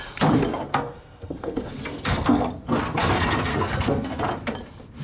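Heavy steel tie-down chain clanking and rattling against itself and a wooden trailer deck as it is handled and laid out. The clatter comes on and off, loudest about half a second in and again for a couple of seconds from about three seconds in.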